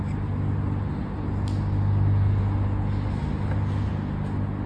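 Steady low electrical mains hum with its evenly spaced overtones, with a single faint click about one and a half seconds in.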